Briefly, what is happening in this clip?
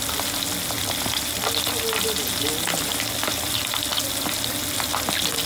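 Karaage chicken deep-frying in oil in a mess tin: a steady sizzle with frequent small crackling pops.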